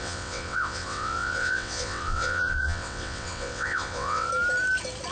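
Bells on a flock of sheep tinkling steadily as the flock grazes, while someone whistles four rising whistles of about a second each, two of them starting with a quick up-and-down flick.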